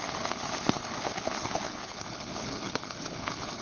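Shrimp heads frying in butter in a pan: a steady sizzle with scattered small pops and crackles as they are taken toward crispy.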